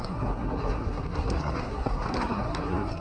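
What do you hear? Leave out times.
2015 Pivot Mach 6 mountain bike descending a rough dirt trail at speed: tyres rolling and crunching over the ground with the bike clattering and rattling, under a steady rush of wind on the microphone.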